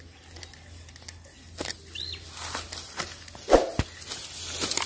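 Footsteps through tall grass, with stalks brushing and rustling and a single sharper thump about four seconds in.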